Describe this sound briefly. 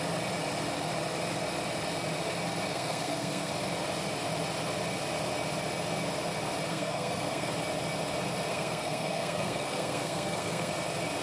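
CNC milling machine spindle running steadily while a small end mill cuts thin aluminium plate.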